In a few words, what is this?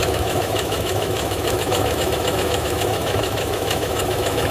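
sewing machine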